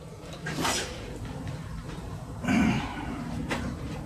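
Small metallic clinks and knocks from handling a plasma torch lead and its pilot arc wire terminal on a metal workbench: a sharp clink about a second in, then a heavier knock and a light click near the end.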